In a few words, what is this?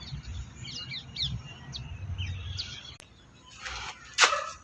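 car horn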